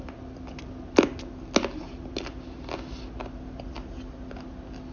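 Close-up chewing of crisp, unripe mango slices: two sharp crunches about a second in and half a second later, then softer crunches as the chewing goes on.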